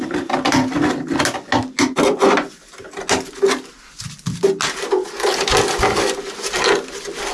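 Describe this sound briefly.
Scraping and clinking of a rusty sheet-metal pipe as it is handled and worked with pliers and a hand tool, with straw rustling underneath. Irregular clicks and knocks go on throughout, with a few brief pauses.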